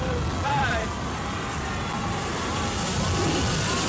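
A steady low rumble with a voice faintly heard over it, and a brief thin high tone in the middle.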